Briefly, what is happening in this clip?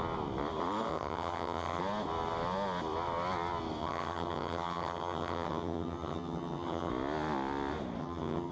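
Motocross dirt bike engine, heard close up from a camera mounted on the bike, revving up and falling off again and again as it is ridden hard around a dirt track.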